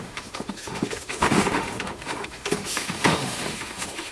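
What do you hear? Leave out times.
Irregular knocks and clatter of calves jostling at plastic feeding buckets along a metal fence, with milk running from a dispenser gun's nozzle into a plastic bucket.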